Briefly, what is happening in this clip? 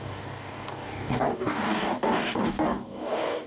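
A small wooden box being handled and opened.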